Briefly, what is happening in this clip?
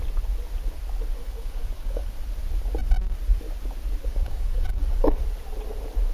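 Underwater sound heard through a camera's waterproof housing.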